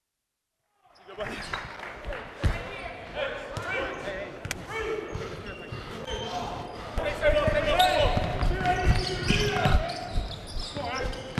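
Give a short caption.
A basketball dribbled and bouncing on a hardwood gym floor during play, with voices echoing in the large hall.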